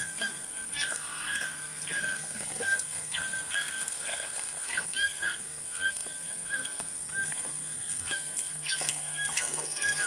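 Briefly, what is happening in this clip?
Tropical forest ambience: many birds calling in short repeated chirps over a steady high insect drone.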